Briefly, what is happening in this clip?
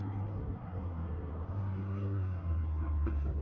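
A motor vehicle's engine passing on the road over the bridge.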